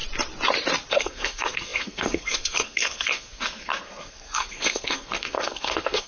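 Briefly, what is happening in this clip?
A person chewing strawberry mochi (a soft rice cake wrapped around a whole strawberry) close to the microphone. Irregular wet clicks and smacks of the mouth run throughout.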